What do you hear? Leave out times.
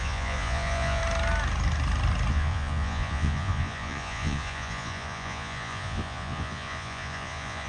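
Massey Ferguson 240 tractor's three-cylinder diesel engine running steadily as it pulls a cultivator and leveling plank across tilled soil.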